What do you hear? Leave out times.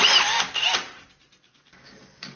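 A cordless drill with a hole saw cuts into a wooden countertop.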